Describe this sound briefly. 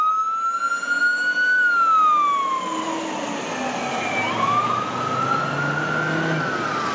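Emergency sirens on a fire engine and a rescue ambulance wailing together.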